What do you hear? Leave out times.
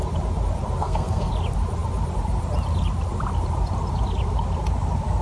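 Trapped fish thrashing and splashing in a shallow pit of muddy water, over a steady low rumble, with short falling chirps now and then.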